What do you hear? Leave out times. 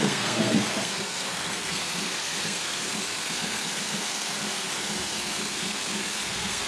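Hand-held correfoc fireworks (carretilles) burning with a steady, dense hiss as they spray showers of sparks.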